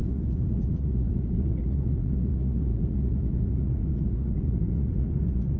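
Cabin noise of an Airbus A330-300 climbing just after takeoff: the jet engines and rushing air make a steady, loud low rumble, heard from inside the cabin at a window seat over the wing.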